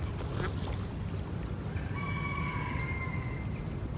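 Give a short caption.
Birds chirping outdoors in short high calls over a steady low rumble.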